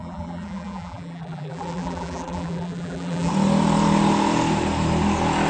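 A motor vehicle passing by, its engine sound swelling about three seconds in and then slowly fading.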